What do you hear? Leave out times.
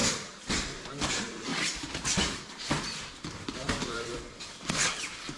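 Punches from padded boxing gloves landing during sparring: irregular sharp smacks, often several in quick succession, on gloves and body.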